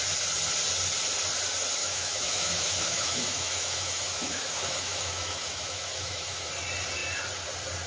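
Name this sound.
boiling pot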